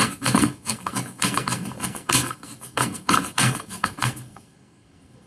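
A screwdriver driving a screw into a soldering gun's plastic housing: a quick, irregular run of small clicks that stops about four seconds in.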